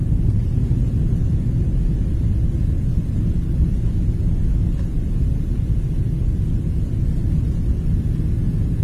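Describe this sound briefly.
Steady low rumble of a jet airliner's cabin during the descent to landing, heard from a window seat over the wing.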